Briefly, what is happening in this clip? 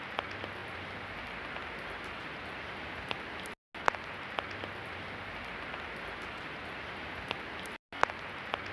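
Steady rain falling, with scattered sharper drop sounds.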